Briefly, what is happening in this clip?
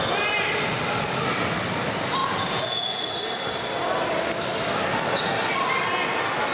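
Youth basketball game in a reverberant gym: indistinct voices and shouting throughout, a basketball bouncing on the hardwood, and sneakers squeaking on the floor in short bursts several times.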